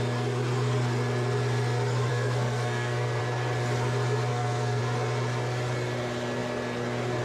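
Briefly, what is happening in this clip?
Handheld leaf blower running at high throttle, with a steady engine note.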